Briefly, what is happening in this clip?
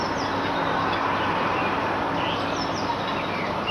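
Outdoor city ambience: a steady wash of distant traffic noise, easing off slightly, with many small birds chirping throughout in short, high calls.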